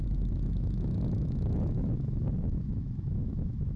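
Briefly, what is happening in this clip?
Loud, steady wind rumble on the microphone of a moving motorcycle, mixed with its engine and the traffic of other motorcycles riding alongside.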